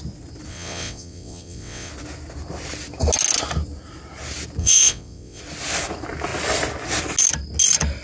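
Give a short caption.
Hand ratchet with a 12 mm socket clicking on its return strokes as it backs out a driveshaft flange bolt.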